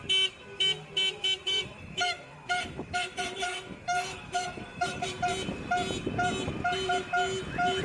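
Vehicle horns honking in a run of short repeated beeps, about three a second, with a higher-pitched horn giving way to a lower one about one and a half seconds in.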